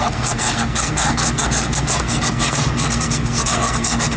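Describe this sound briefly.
Felt-tip marker scratching on paper in quick, short back-and-forth strokes, faint.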